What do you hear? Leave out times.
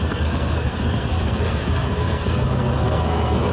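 Petrol engine of a 2012 Toyota Hilux idling steadily just after a crank-no-start fault was fixed, running but misfiring.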